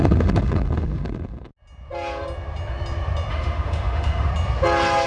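Loud rushing noise with rapid clatter cuts off about a second in. A CPR freight locomotive's multi-note air horn then sounds a steady chord, growing louder about four seconds in: the horn signal for a grade crossing.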